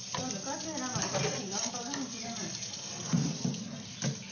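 Water running and splashing as raw shrimp are handled in a metal pot of water, with a few sharp clicks from kitchen scissors cutting the shrimp shells.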